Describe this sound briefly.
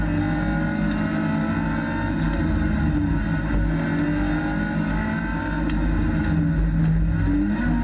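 Honda Civic rally car's engine heard from inside the cabin under hard acceleration, the revs climbing and dropping back again and again through gear changes, over constant road and tyre noise.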